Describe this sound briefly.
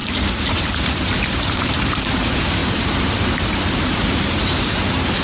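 Steady hiss of light rain, with forest birds calling over it.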